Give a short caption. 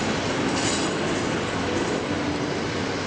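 Passenger coaches of an arriving train rolling slowly past on the rails, a steady rumble of wheels on track. Several brief high-pitched squeals come from the running gear as the train brakes into the station.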